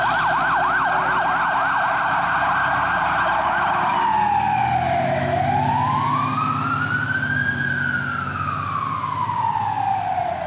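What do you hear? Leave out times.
Fire engine siren winding up from low into a slow rising-and-falling wail.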